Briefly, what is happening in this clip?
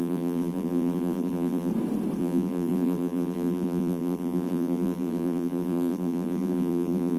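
Steady cabin roar of an Airbus A320-family jet airliner in flight, heard from a window seat: engine and airflow noise, with a faint steady whine above it.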